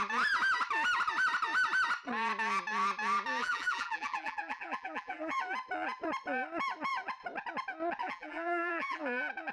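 Mania Zefir micro-diameter reed goose call for white-fronted geese, blown with cupped hands: a loud, unbroken run of goose honks that turns into faster, shorter clucking notes about halfway through. It has a distinctive husky rasp to its tone.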